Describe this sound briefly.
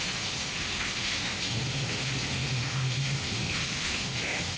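Heavy rain mixed with hail pelting a wet concrete floor and ledge: a dense, steady hiss scattered with many small sharp ticks.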